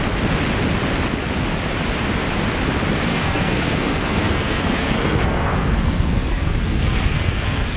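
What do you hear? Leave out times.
Steady wind rushing over the microphone of a camera mounted on a moving motorcycle at road speed.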